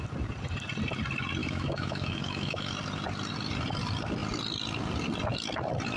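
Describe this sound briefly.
Wind buffeting the microphone of a moving Yamaha scooter, over the steady low hum of its engine, with frequent short crackles from the gusts.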